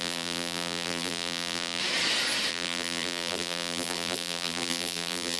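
Car driving over a rutted, muddy dirt road, heard from inside the cabin: steady road and engine noise with frequent knocks and rattles as it bumps along.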